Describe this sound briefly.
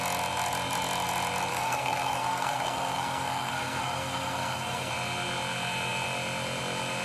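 Milling machine running steadily.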